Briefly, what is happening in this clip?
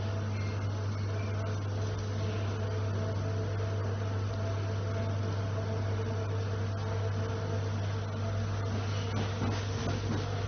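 ER9P AC electric train heard from inside the passenger car while moving: a loud, steady low electrical hum from its traction equipment, with fainter higher tones over a rolling rumble.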